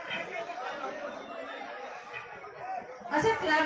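Crowd chatter and murmuring voices. About three and a half seconds in, one loud voice comes in over the stage microphone and PA.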